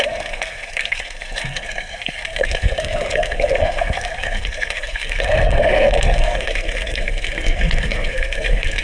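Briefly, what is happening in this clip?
Muffled rushing and gurgling of water heard underwater through a GoPro Hero 4 Silver's waterproof housing, swelling louder a few times.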